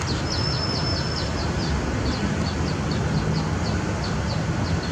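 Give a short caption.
Diesel locomotive running as it draws a passenger train slowly into a station platform: a low engine rumble under a steady wash of noise.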